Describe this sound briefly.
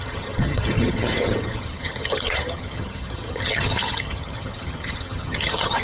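Sporadic soft squishes and clicks of large gelatin jelly balls being handled in gloved hands and held against a golden retriever's mouth, with a few sharp clicks.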